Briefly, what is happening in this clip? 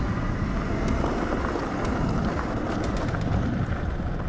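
Steady riding noise from a Talaria Sting R (TL4000) electric dirt bike on a gravel trail: tyres rolling over loose stones, with a dense rushing noise on the action camera's microphone and no engine sound.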